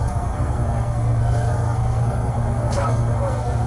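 Steady low hum of an idling vehicle engine, with no change through the pause. Brief faint speech comes in about three seconds in.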